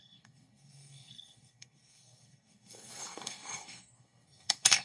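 A wooden embossing tool rubbing across paper for about a second, then a few sharp knocks as wooden hand tools are set down and picked up on the table.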